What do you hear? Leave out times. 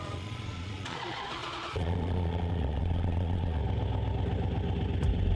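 Lifted first-generation Dodge Durango rock crawler being started.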